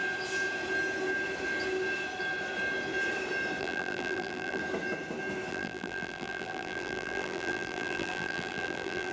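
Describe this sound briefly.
Freight train's autorack cars rolling past: a steady rumble of steel wheels on rail with a constant high ringing tone held throughout, and a few clicks as the wheels cross rail joints.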